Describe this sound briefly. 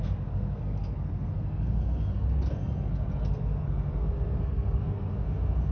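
Steady low rumble of a train running through a long rock tunnel, heard from inside the driver's cab.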